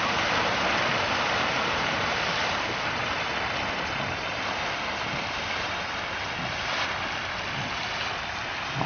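Steady splashing hiss of a dense mass of farmed catfish thrashing at the pond surface in a feeding frenzy, with pellet feed spattering onto the water. A couple of soft low thumps sound near the end.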